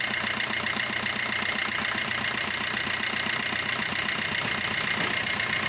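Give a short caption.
Maruti Ertiga engine idling steadily with the air conditioning switched on, an even fast pulse under a constant hiss, while the system draws in R134a refrigerant during charging.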